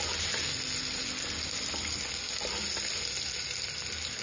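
Potato cubes frying in hot oil with onions in a pressure cooker, a steady sizzle, while a wooden spatula stirs them with a few faint clicks.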